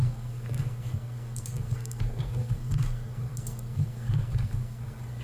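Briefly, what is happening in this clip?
Computer keyboard keys pressed in scattered, irregular strokes while text is pasted and blank lines are added in a document, over a steady low hum.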